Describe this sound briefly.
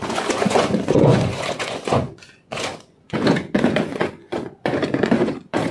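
Cardboard packaging being handled: small product boxes scraped and slid against each other and against the carton, with rustling, crinkling and light knocks coming in irregular bursts.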